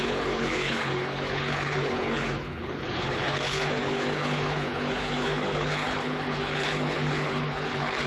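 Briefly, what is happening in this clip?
Monster truck engines running hard at high revs while a truck spins donuts on a dirt floor.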